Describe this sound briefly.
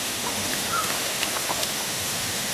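Outdoor ambience with a steady high hiss and scattered soft clicks as a hand mixes rice and curry on a banana leaf.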